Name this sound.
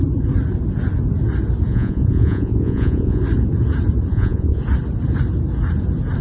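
animal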